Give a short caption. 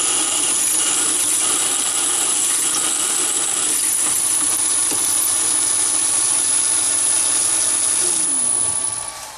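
Mini lathe running, a twist drill in the tailstock chuck boring a hole about 10 mm deep into the spinning workpiece: a steady motor hum with a constant high-pitched whine.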